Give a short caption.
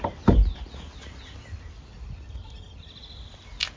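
Birds chirping with short high trills.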